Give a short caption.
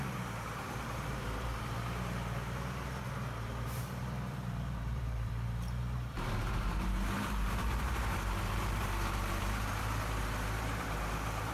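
Heavy diesel engines of earthmoving machinery running under changing load, their pitch rising and falling.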